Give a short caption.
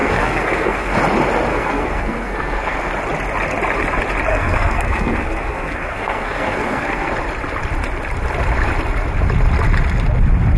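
Water noise with wind rumbling on the microphone.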